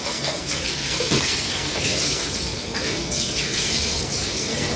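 Steady rushing hiss like water running from a tap, with small irregular splashing fluctuations.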